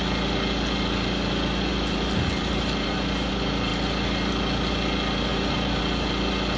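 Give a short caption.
Portable generator's small engine running steadily at a constant speed.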